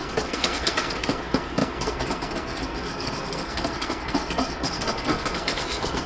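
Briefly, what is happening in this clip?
Wire whisk beating an egg-and-cream custard base in a stainless steel bowl over a hot water bath: a fast, steady clatter and scrape of the wires against the metal bowl. The base is whisked constantly so the eggs cook evenly without scrambling.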